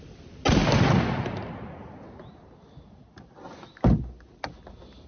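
A single shot from a 12-gauge Remington 870 pump shotgun with a 3.5-inch Federal Grand Slam #5 turkey load. The report dies away over about a second and a half. About three seconds later the pump action is worked with a sharp metallic clack, followed by a couple of light clicks.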